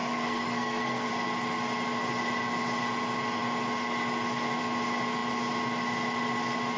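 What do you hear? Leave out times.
Steady electric motor hum with a few fixed whining tones from a drill press running with its spindle turning free, nothing being cut.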